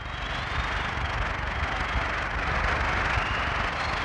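Audience applauding, a steady patter of many hands clapping that starts suddenly.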